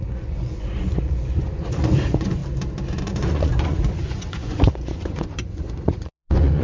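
Car driving slowly along a paved lane, heard from inside the cabin: a steady low engine and road rumble with a few knocks and rattles, the sharpest about four and a half seconds in. The sound cuts out for a moment shortly after.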